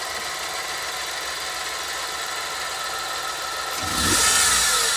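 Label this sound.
car engine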